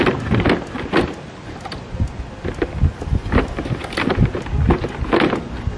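Irregular knocks and clacks of a Bosch Rotak 34R electric lawn mower's plastic body and handle being handled, with its motor not running.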